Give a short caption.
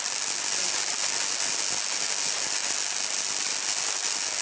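High-voltage discharge at about 150 kV crackling and hissing steadily.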